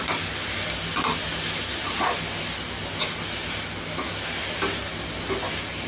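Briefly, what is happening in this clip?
A spoon scraping and knocking against a steel kadai as grated carrot is stirred.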